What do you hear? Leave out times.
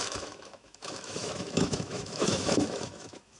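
Plastic bag crinkling and rustling as a hand rummages in it.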